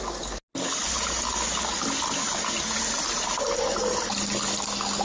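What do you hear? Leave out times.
Water trickling and splashing, with a fine hiss from a hand-pump pressure sprayer misting the plants.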